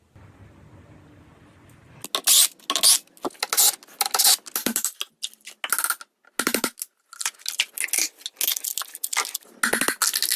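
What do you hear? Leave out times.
Workshop handling noises from a taped wooden mold form box and a silicone mold being worked by hand: many sharp clicks and knocks with tearing and crinkling, fading to scattered small sounds.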